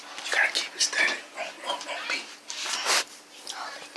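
Whispering voices close to the microphone, in short breathy bursts.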